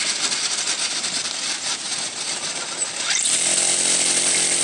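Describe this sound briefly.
Homemade aerosled's propeller and motor running at speed with a high whine over a propeller hum.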